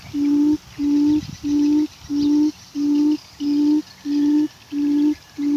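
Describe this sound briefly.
Buttonquail lure call played back on a loop.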